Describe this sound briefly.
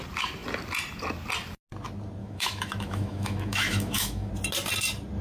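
Metal pull-off lid being peeled from a can of spicy seafood: several short, sharp rasps of metal. A steady low hum runs underneath, and there are a few soft clicks of eating before them.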